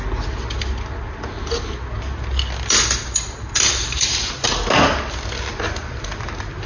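Battery charger clamps being unclipped from a lead-acid battery's terminals: a handful of sharp clicks and clacks in the middle, over a low steady hum.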